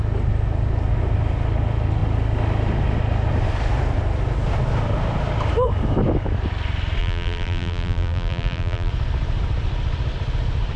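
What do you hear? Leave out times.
Honda PCX 150 scooter's single-cylinder engine running under way, with steady road and wind noise, as the scooter is ridden.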